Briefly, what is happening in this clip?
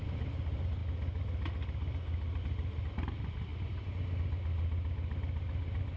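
Harley-Davidson V-twin engine running as the motorcycle rides at low speed.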